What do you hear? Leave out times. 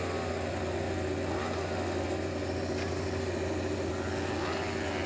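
MotoGP four-cylinder race motorcycles doing practice starts: an engine held at steady high revs.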